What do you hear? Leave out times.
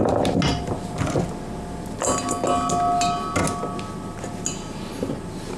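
Ingredients tipped into a stainless steel mixing bowl: a few sharp knocks, each leaving the metal bowl ringing for a moment, with softer clicks and rustles in between.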